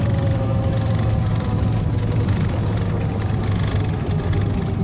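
Single-engine light aircraft's propeller engine running at low power, heard inside the cabin: a steady drone whose tone sinks slowly as the plane rolls out along the airstrip after landing.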